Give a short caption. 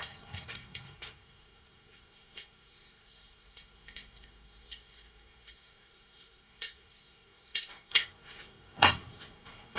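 Small hammer tapping a corroded brake pipe fitting held in locking pliers to knock out the leftover stub of old pipe.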